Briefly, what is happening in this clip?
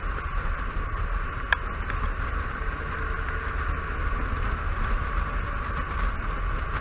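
Riding noise from a Honda Silverwing 600 maxi-scooter underway at a steady speed: a constant rush of wind over the microphone with the engine's drone under it.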